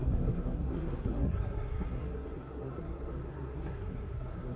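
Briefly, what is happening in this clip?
Yamaha motor scooter's engine running under way, its pitch rising and falling with the throttle over a steady low rumble.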